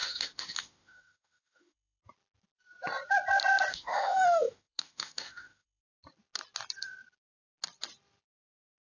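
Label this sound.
rooster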